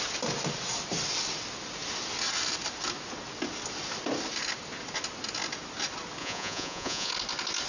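Light handling noises on a Pepper humanoid robot: scattered clicks, taps and rustling as hands work at the soft cover on the back of its neck. A sharper click about halfway, and a quick run of rapid ticks near the end.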